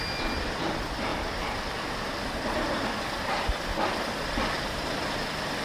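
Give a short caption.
Street ambience: a small truck's engine running close by, with scattered voices of passers-by.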